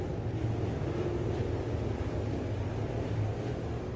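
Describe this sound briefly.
A field of dirt late model race cars with 604 crate V8 engines running at speed around the track, a steady roar that swells and eases as the pack comes around.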